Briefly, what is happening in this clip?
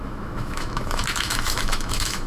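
Foil wrapper of a Panini Select Soccer card pack being torn open and crinkled by hand.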